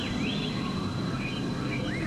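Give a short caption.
Nature soundscape: several birds chirping and trilling over a steady low rush like a running creek, with a thin constant high whine like insects.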